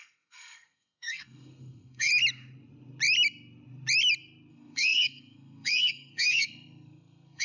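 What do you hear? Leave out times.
Whiteface cockatiel calling.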